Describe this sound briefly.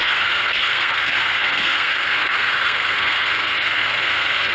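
Antique tractor engine idling steadily as the power unit for a circle sawmill.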